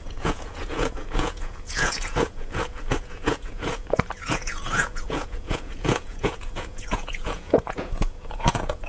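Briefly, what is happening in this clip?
Frozen matcha ice being bitten and chewed: a dense, unbroken run of crisp crunches and crackles.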